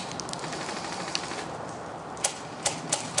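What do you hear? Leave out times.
Airsoft guns firing.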